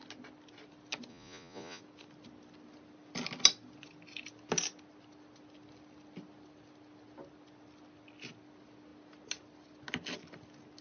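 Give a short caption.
Slime being played with: a dense crinkly crackling that grows louder.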